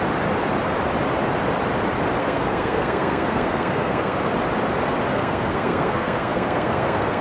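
Steam venting from a volcanic fumarole: a steady, even hissing roar that doesn't change.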